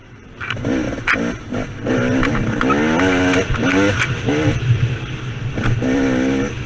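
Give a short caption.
KTM 300 two-stroke dirt bike engine revving up and down over and over as it is ridden hard along a tight trail. Sharp knocks and clatter are mixed in.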